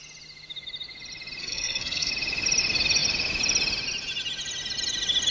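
Several insects trilling at once, each a rapid pulsing chirp at its own pitch, over a soft rushing noise that swells in the middle.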